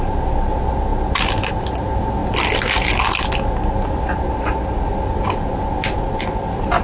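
Plastic model-kit sprues and their clear plastic bag being handled: a sharp click a little over half a second in, a short crinkle of the bag about two and a half seconds in, then a few scattered light clicks and taps.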